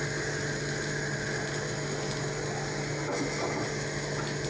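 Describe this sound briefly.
Pizza cooking in a frying pan on the stove: a steady hum with a faint sizzle, broken by a few short clicks and taps as pieces of chicken are placed on the topping.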